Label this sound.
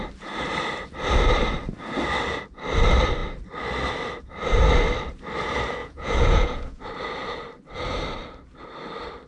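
breathing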